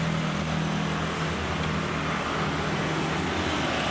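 Road traffic going by, with the steady low hum of a motor vehicle engine close by.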